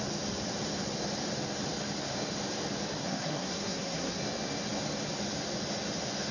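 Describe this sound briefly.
Steady turbine rush and whine around a parked Boeing 737-500 during ground handling.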